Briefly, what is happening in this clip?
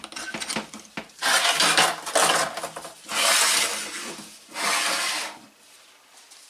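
Handling of metal tools and parts on a workbench: a few light clinks.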